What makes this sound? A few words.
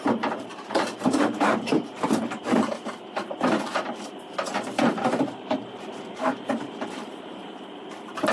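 plywood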